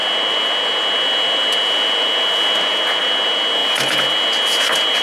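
Steady hiss with a thin, high steady whine, broken about four seconds in by a sharp click and, a second later, a lighter one: handling noise as parts are worked in the loader cab.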